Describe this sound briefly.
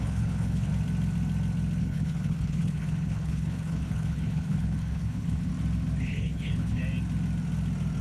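Turbocharged 4.1-litre stroker Buick V6 idling steadily.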